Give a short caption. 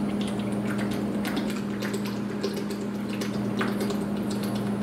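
A person chugging from a plastic bottle: faint, irregular gulps, swallows and liquid glugs as the bottle is drained, over a steady low hum.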